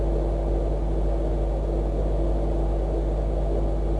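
Steady whir and hum of a CPU cooler fan spinning on a freshly powered-up ASRock G41M-VS3 motherboard, with a constant low tone. The board is holding power after its faulty VRM MOSFET was replaced.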